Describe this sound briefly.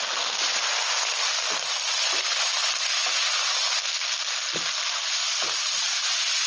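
Chunks of meat sizzling steadily in hot rendered animal fat in a karahi.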